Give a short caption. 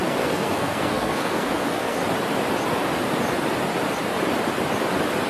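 Steady, loud rushing noise with no distinct source.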